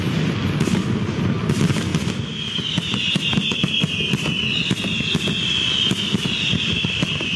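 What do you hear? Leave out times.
Aerial bomb fireworks launching and exploding in a dense, continuous crackle of reports.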